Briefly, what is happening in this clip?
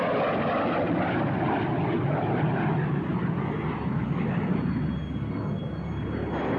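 A loud, steady rushing roar with a slowly sweeping, hollow phasing tone, like a jet passing overhead.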